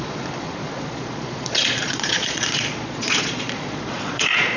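An eggshell being cracked and pulled apart over a mixing bowl: a cluster of small crackling clicks about two seconds in, with a few more near the end.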